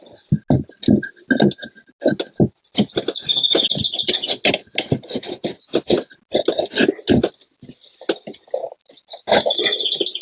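Irregular taps, knocks and rubbing of a wooden strip against birch bark and the canoe's wooden frame as it is handled and fitted by hand, with a bird chirping in the background twice.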